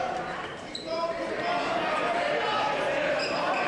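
Spectators' voices echoing in a large gymnasium, an indistinct chatter of several people talking.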